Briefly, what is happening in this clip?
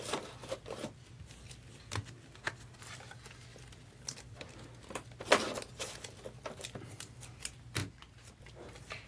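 Scattered light clicks and taps with a few short rustles.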